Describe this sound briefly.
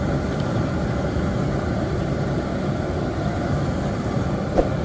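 Gas burner under an iron kadhai running with a steady low roar while cooking oil pours from a pouch into the pan.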